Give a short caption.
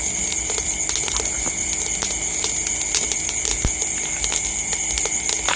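Charcoal fire crackling and popping under a whole fish grilling in a wire basket.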